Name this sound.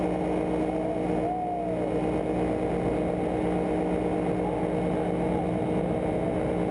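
paramotor engine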